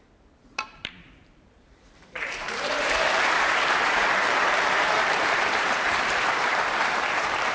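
Snooker shot: two sharp clicks close together, the cue tip striking the cue ball and the cue ball striking the black. About a second later the crowd starts applauding suddenly and keeps on steadily, for a difficult black potted during a maximum-break attempt.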